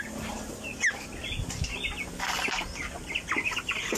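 A flock of 19-day-old broiler chickens calling with short, high, falling peeps: a few single calls at first, then many overlapping calls near the end.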